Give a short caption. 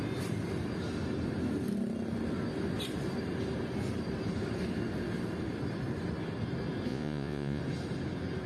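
Steady engine hum with wind and road noise, heard from on board a vehicle cruising along a paved road.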